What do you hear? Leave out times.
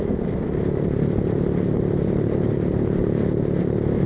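Onboard sound of a Junak motorcycle's engine running steadily while riding.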